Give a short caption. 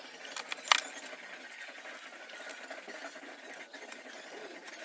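Metal spring clamps and a welding electrode holder handled on a wooden table, with cables dragged across it.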